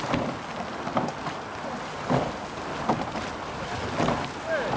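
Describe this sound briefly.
A rowing eight racing past.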